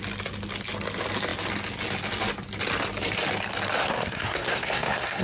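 A small striped paper bag being handled and opened: continuous crinkling and rustling of paper, with a louder flurry of crackles about two and a half seconds in.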